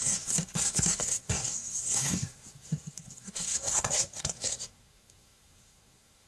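A quick, uneven patter of light taps and rustles, as of a plastic toy horse being hopped and pushed across the arena floor by hand to make its hoofbeats. The tapping stops about five seconds in.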